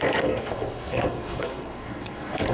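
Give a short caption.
Metal-on-metal clinks and knocks as the kickstarter cover is worked onto a Harley-Davidson transmission case.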